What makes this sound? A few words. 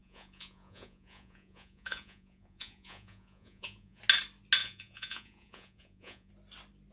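spoon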